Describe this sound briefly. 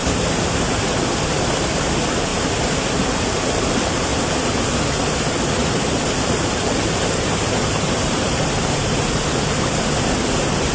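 A small waterfall, two thin streams falling from a rock wall and splashing into a shallow pool, gives a steady, even rush of water that is bright and hissy and does not change.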